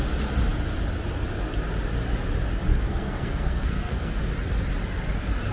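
Steady street traffic: motor vehicles running and passing, heard mostly as a continuous low engine and tyre noise.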